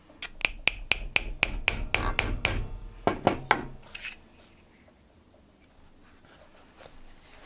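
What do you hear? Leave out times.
Light metal taps on a thin brass lighter shell as a nail-made dent tool is worked against it to push out dents: two quick runs of rapid taps.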